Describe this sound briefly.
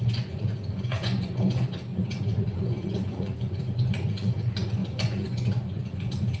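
Wood logs burning in a fireplace, crackling and popping irregularly over a steady low rumble.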